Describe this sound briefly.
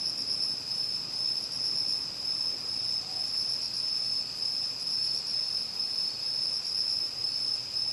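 Chorus of autumn crickets singing at night.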